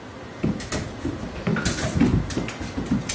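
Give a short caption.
Irregular thumps, knocks and scuffs of a pet's paws and body on a hardwood floor as it pounces and scrambles.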